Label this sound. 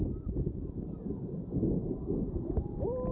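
water slide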